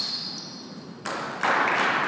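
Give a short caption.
Table tennis ball hits ending a rally.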